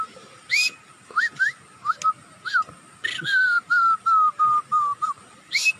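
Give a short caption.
A man whistling with his mouth in imitation of a bird call.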